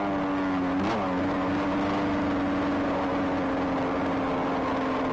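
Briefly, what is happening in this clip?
Two-stroke single-cylinder engine of a 1992 Suzuki RMX250 dirt bike, heard on board while riding, running at a steady pitch that dips and climbs again a few times as the throttle is rolled off and reopened.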